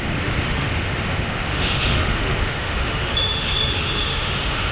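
A small bell struck three times in quick succession, about three seconds in, and left ringing for a moment and a half. Under it is a steady rumble of wind noise and road noise.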